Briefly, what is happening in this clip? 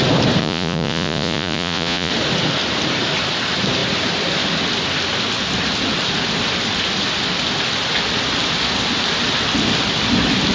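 A heavy downpour of rain and hail, a dense steady hiss of falling drops and stones.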